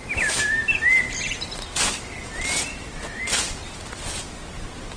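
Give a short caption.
Swishes of a long-handled blade slicing through lupines and undergrowth.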